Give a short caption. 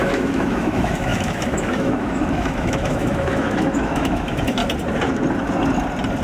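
Tatra KT4D articulated tram passing close by on street track.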